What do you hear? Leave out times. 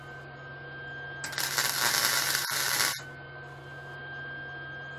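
Wire-feed welder laying short tack welds and beads on the mini bike's steel tubing frame.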